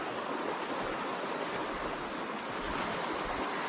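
Fast river water rushing over a shallow riffle, a steady, even rush.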